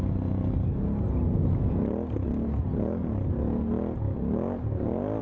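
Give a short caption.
Can-Am Outlander 1000 XT-P ATV's V-twin engine running under way.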